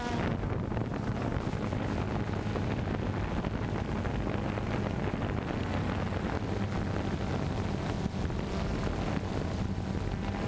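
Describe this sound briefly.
Multirotor drone's motors and propellers running in flight, heard from the camera mounted on the drone: a steady low hum under a constant rush of wind on the microphone.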